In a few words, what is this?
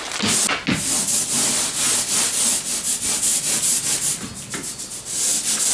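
ink roller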